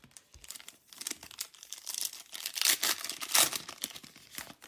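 Foil trading-card pack wrapper being torn open and crinkled by hand, a dense crackling rustle that grows loudest midway and then eases off.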